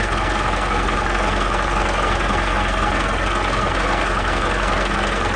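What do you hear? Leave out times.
Gardner 6LXB six-cylinder marine diesel starting: a brief rising starter whine.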